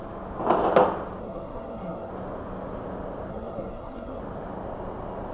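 A tool knocking the two small plastic retaining pins out of a VW New Beetle door lock actuator: a short cluster of knocks and rattle about half a second in, then a steady low hum in the background.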